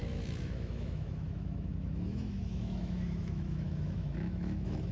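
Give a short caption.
Off-road ATV and side-by-side engines revving up and down again and again, their pitch rising and falling as the machines spin and climb on loose dirt.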